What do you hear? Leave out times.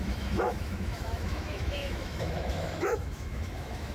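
Freight train rolling past with a steady low rumble.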